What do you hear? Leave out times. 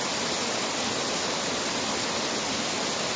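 Small waterfall cascading over rocks into a shallow stream: a steady, unbroken rush of falling and running water.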